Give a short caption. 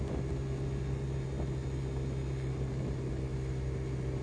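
2008 Yamaha TT-R50E's small four-stroke single-cylinder engine running at a steady pitch while the bike is ridden.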